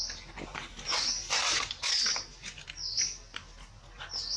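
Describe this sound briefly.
A small bird chirping over and over.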